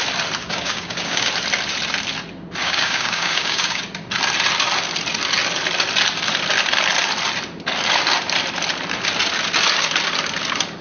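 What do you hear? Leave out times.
Baking parchment crinkling and crackling as it is peeled off a warm, freshly baked sponge sheet, in a near-continuous run broken by a few brief pauses.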